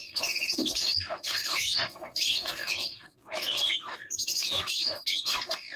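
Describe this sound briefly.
Grey francolins (teetar) calling.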